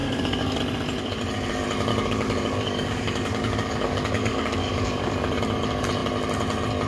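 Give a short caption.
Chainsaw running steadily at high revs. It cuts in and out abruptly, with a sharp knock just after it starts.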